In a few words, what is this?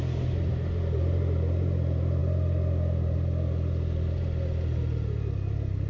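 motorcycle engine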